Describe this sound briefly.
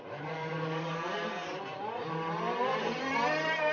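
Several 1:5 scale RC rally cars' small two-stroke petrol engines buzzing around the track, each revving up and down through the corners, with a steady low drone underneath.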